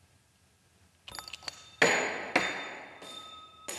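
Liquid-nitrogen-cooled brass ring flung off a Thomson jumping-ring coil and landing on the bench: a short clatter, then two loud metallic impacts about half a second apart. Each impact rings on with steady high tones as the ring rolls away.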